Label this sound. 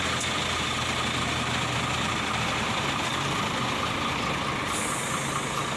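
truck engine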